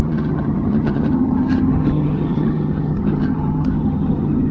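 Revolt RV400 electric motorcycle's simulated superbike engine sound, played through its onboard speaker while riding, a steady low drone that dips slightly in pitch and rises again near the end, over wind rumble on the microphone.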